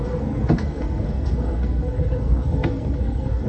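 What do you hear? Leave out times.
JR West 323 series electric train running at speed, heard from inside the cab.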